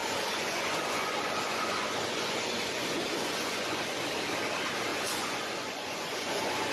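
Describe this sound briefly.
Double-head wood drilling machine running, its bit boring holes in pine blocks, heard as a steady whirring noise. A few sharp knocks of wood on wood stand out now and then.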